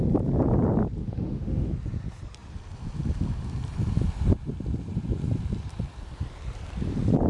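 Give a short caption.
Gusty wind buffeting the microphone: a low rush that swells and fades several times.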